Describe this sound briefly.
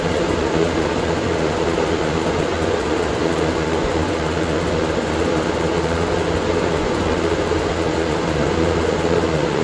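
Steady background hum and hiss with no distinct events: constant room noise.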